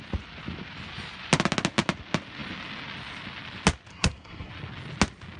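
Aerial firework shells bursting: separate sharp bangs, then a rapid string of about ten cracks around one and a half seconds in, then more single bangs, over a crackling hiss.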